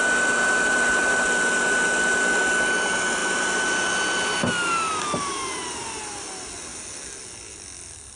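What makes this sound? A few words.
floor polisher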